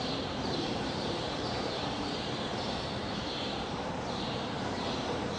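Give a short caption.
Outdoor zoo ambience.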